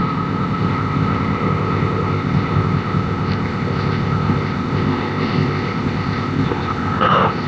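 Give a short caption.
Storm-surge surf on the Baltic Sea breaking and washing against the shore, with wind on the microphone.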